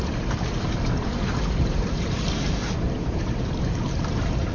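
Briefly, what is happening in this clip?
Steady wind noise on the microphone and water washing against the hull of a small boat, with a few faint clicks.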